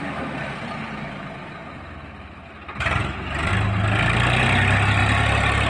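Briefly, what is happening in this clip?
Swaraj 744 XT tractor's three-cylinder diesel engine running under load while driving through loose sand.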